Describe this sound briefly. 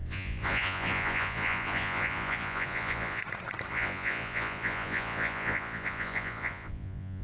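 A small audience applauding.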